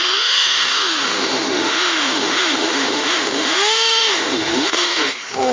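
Reaim 500 W corded hammer drill boring a masonry bit into a cast-concrete paver, its motor whine repeatedly sagging and recovering in pitch under load. It stops about four and a half seconds in.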